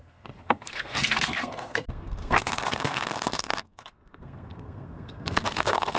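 A car tyre rolling over and crushing small objects on asphalt, heard as three separate bursts of crunching and crackling that start and stop abruptly. The last burst, near the end, is a hard candy cane cracking under the tyre.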